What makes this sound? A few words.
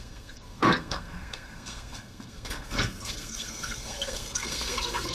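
water tap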